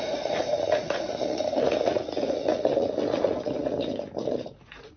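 Drink sucked up through a plastic straw: one continuous slurp that stops about four and a half seconds in.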